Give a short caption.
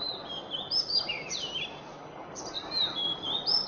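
Oriental magpie-robin (kacer) singing: repeated phrases of quick, high whistled notes, now and then broken by a rapid buzzy trill.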